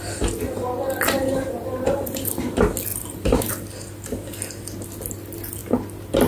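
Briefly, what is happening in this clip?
Close-up eating sounds of someone eating egg biryani by hand.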